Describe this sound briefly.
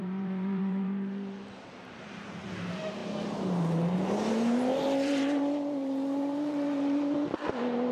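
Rally cars driven hard on a gravel stage, one after another: first an air-cooled Volkswagen Beetle.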